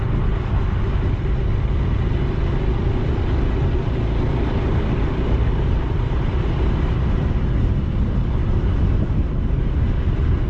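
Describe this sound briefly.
Honda Super Cub C125's single-cylinder four-stroke engine running while riding, with exhaust note and wind and road noise. The engine note shifts slightly in pitch at times.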